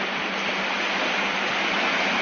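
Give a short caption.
Small waves washing steadily onto a sandy beach, an even wash of water with no distinct splashes.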